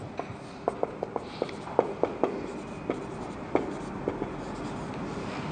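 Marker pen writing on a whiteboard: a quick run of short taps and squeaks as the letters are stroked on, stopping about four seconds in.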